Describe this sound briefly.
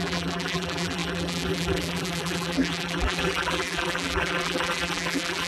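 Breaded pork cutlets deep-frying in a pot of oil: a steady sizzle with fine crackling.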